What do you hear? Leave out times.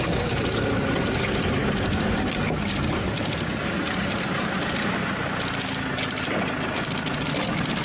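Motor vehicle engine running steadily at low revs, with a few light knocks.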